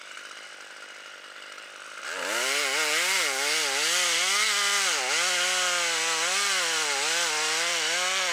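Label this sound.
chainsaw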